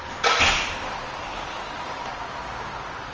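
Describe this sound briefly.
Handling noise from a handheld camera being moved around.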